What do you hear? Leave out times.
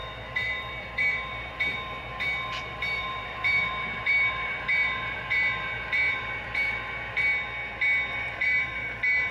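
Sound decoder (DCC sound) in an HO-scale Southern Pacific diesel switcher model, playing through its small onboard speaker.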